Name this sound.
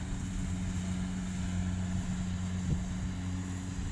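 combine harvester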